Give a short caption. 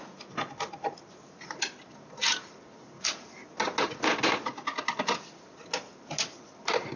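Screwdriver turning out the motherboard's mounting screws in a steel PC tower case: irregular clusters of small metallic clicks and ticks with short pauses between them.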